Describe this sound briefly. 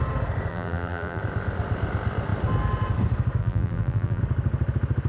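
Motorcycle engine running under way.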